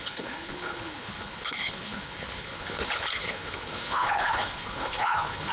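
Eating sounds of two people, with lip-smacking and chewing, and a few sharp clinks of a spoon and fork against a plate, the loudest about one and a half seconds in.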